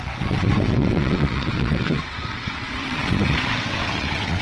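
2011 BMW 750i's 4.4-litre twin-turbo V8 running as the car pulls away under power, driven off to test the transmission.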